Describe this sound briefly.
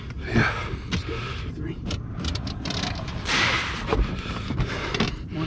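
A man breathing hard in short, rapid gasps, straining to hold down a large alligator.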